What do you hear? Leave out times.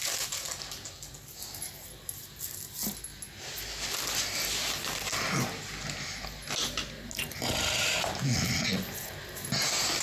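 Scattered light clicks and rustles of small plastic toy pieces and packaging being handled.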